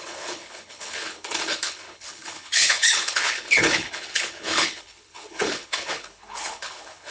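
Latex twisting balloons squeaking and rubbing as they are handled and twisted, with scattered light handling knocks; the loudest noises come about two and a half seconds in.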